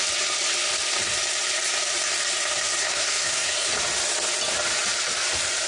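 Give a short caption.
Raw chicken pieces sizzling as they are dropped into a hot steel pot.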